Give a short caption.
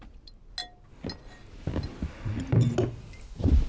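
A spoon clinking against a bowl, with scattered light taps and handling sounds of dishes.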